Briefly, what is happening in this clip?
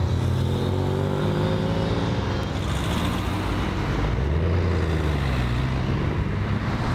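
Supercar engines revving and accelerating one after another, the pitch rising and falling through the gears: a Lamborghini Huracán Performante's naturally aspirated V10 first.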